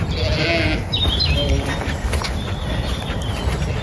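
Zwartbles sheep bleating faintly, one call in the first second and a weaker one near two seconds in.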